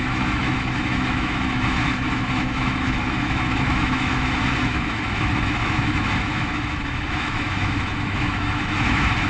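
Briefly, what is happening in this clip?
Single-cylinder motorcycle engine running steadily at road speed, heard from the bike itself, under a continuous rush of wind noise.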